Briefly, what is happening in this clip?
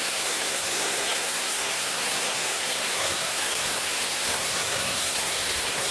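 Water cascading down the stone tiers of a stepped fountain into a shallow pool: a steady, unbroken rushing splash.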